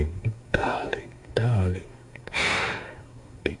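A man's low voice making short breathy murmurs and whispered sounds, with one longer breathy, unvoiced stretch a little past the middle, before he starts speaking near the end.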